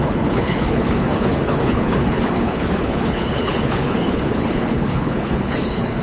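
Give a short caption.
NYC Subway trains running on elevated track curves: a steady rumble of wheels on rail, easing slightly.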